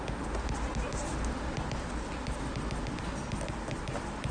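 Stylus tip tapping and ticking on a tablet's glass screen while handwriting, an irregular run of light clicks.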